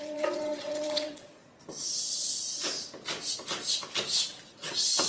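Kitchen knife chopping green onions on a wooden cutting board: a quick irregular run of taps in the middle, between two bursts of high hiss. A short pitched voice sounds about half a second in.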